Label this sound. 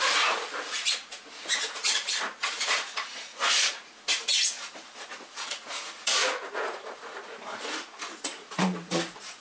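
styrofoam packing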